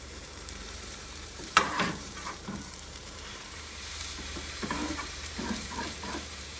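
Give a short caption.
Beaten egg sizzling in a rectangular tamagoyaki pan, with scattered sharp taps and scrapes of a utensil against the pan as the omelette is rolled.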